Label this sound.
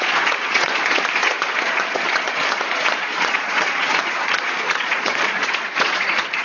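applause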